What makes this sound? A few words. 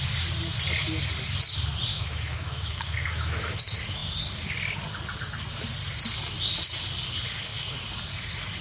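bird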